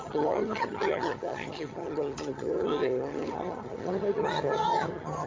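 Several people talking at once, a chatter of voices with no single clear speaker.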